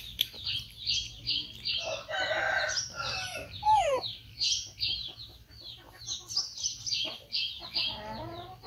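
A rooster crowing about two seconds in, with small birds chirping rapidly and repeatedly throughout, and another lower call near the end.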